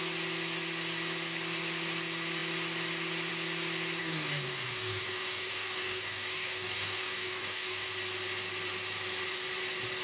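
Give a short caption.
Mori Seiki SH-503 horizontal machining center's spindle running free with a tool in it, no cutting.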